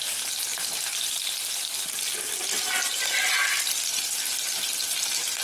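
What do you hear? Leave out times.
Sliced onions frying in hot oil: a steady sizzle.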